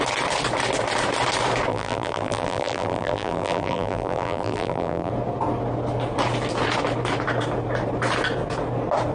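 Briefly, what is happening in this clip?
Plastic bag of shredded cheddar crinkling and rustling as a hand digs into it and scoops cheese with a measuring cup.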